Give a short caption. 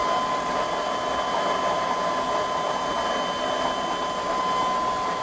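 Aquarium air pump and sponge filters running: a steady hiss with a constant high-pitched whine.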